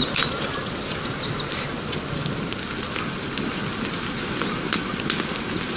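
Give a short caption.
Wood fire burning in a pit dug into the ground, crackling with sharp, irregular pops.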